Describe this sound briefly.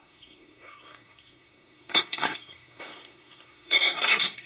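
Insects chirping steadily in fast, even pulses.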